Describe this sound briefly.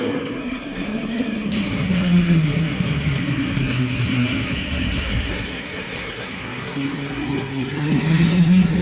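Lamborghini Aventador S's V12 engine running at low speed inside a concrete underground car park.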